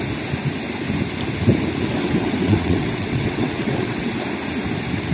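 Wind buffeting the microphone in low, uneven rumbles, over the wash of river water and a steady high hiss.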